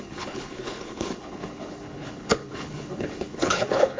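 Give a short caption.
Handling noise as a violin is picked up and looked over: irregular clicks, light wooden knocks and rustling, with several louder knocks scattered through.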